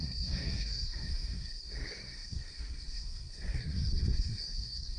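Outdoor forest ambience: a steady high insect drone over a low rumble on the microphone, with a few faint soft sounds coming and going.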